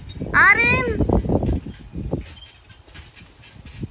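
A toddler's short, high-pitched squeal that rises and then falls, about half a second in, followed by softer voice sounds over low thuds from bouncing on the trampoline.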